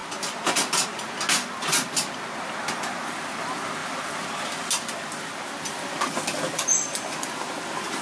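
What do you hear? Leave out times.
Cast-iron taiyaki molds on long metal handles clanking against the metal rack as they are turned and opened.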